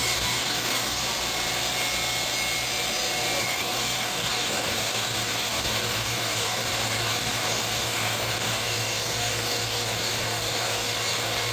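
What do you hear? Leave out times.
Tripet BS200 CNC internal grinding machine running, its high-speed spindle and grinding wheel giving a steady whir and hiss as the wheel grinds a part, with sparks thrown off.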